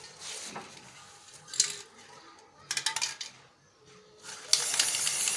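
Aerosol spray-paint can: a short metallic rattle a little past the middle, then a steady, loud spraying hiss that starts near the end.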